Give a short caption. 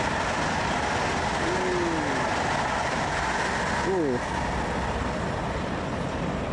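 Jakarta–Bandung high-speed electric multiple-unit train passing close by on an elevated track at about 200 km/h: a loud, steady rushing noise.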